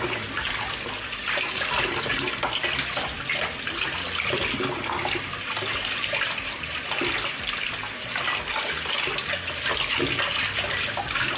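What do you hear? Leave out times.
Kitchen tap running steadily into a sink while dishes are rinsed under the stream by hand, the water splashing off a wooden spoon and a glass.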